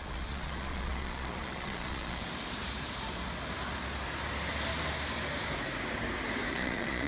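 Tatra T3 tram approaching along a wet city street amid traffic noise. It grows a little louder near the end as it draws close, with a faint high whine.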